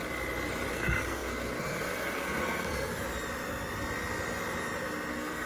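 Hamilton Beach electric hand mixer running steadily, its beaters whipping royal icing in a glass bowl, with one short knock about half a second in.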